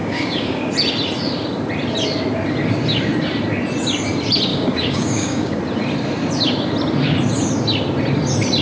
Sainte-Marie-de-Ré, France - Sparrows
In the small center of Sainte-Marie-de-Ré, sparrows are singing and trying to seduce. The street is completely overwhelmed by their presence. During the recording, the bell, ringing 8:30 pm.
May 2018